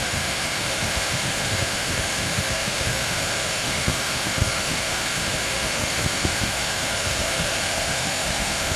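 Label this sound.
impact wrench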